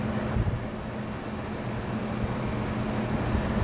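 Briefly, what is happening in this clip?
Outdoor city ambience: wind buffeting the microphone over traffic noise and a steady low hum, with a thin, steady high-pitched tone and a few light clicks.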